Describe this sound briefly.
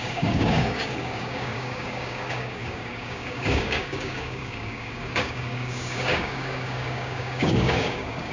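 A few dull knocks and rustles.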